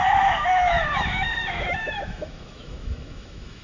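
Gamefowl roosters crowing. Crows overlap through the first two seconds, and another crow starts just before the end.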